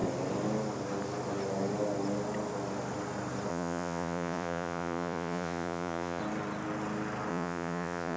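A steady engine drone, holding an even pitch and level throughout.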